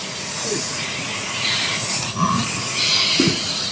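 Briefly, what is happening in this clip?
Vacuum running with a steady hiss of air through its hose nozzle, sucking up debris.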